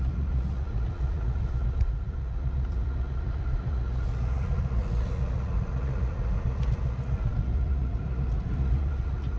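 Long-haul truck driving on the highway, heard from inside the cab: the engine drones steadily under a constant rumble of road noise.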